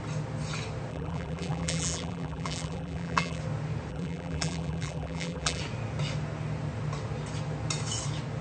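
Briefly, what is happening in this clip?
Metal spoon stirring and scraping dry flour in a large metal mixing bowl, with frequent clinks of the spoon against the bowl's side, over a steady low hum.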